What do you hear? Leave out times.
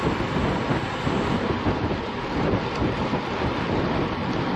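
Wind buffeting the microphone of a camera on a moving road bike: a loud, steady, rumbling rush that flutters throughout.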